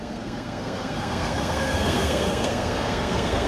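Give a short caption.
A Swiss Federal Railways electric locomotive hauling passenger coaches passes close by.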